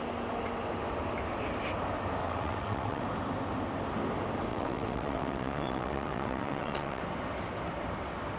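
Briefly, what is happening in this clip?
A GWR Class 43 HST running past at low speed, its diesel power cars and wheels making a steady loud noise.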